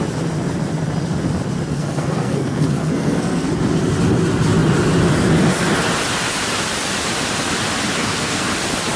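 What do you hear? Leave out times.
Twin jet engines of an F/A-18 Hornet on a carrier catapult.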